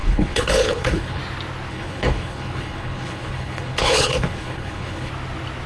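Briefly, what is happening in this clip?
Metal serving spoon scraping and clinking against an electric pot and a bowl as cooked rice is scooped out: a few sharp knocks and two short scraping runs.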